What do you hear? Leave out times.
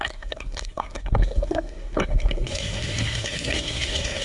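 Water heard through a snorkeler's camera held underwater: muffled water noise with small clicks and bubbling.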